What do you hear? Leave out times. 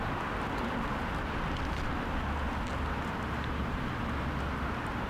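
Marching footsteps of a small squad on tarmac, heard as a few faint, scattered heel strikes. Over them runs a steady outdoor rush with a low rumble.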